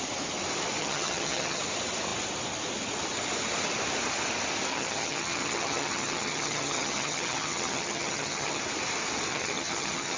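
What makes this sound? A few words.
creek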